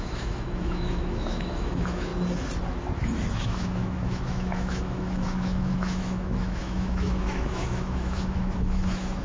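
Footsteps on an asphalt footpath at a steady walking pace, a soft scuff with each step, over a low steady hum.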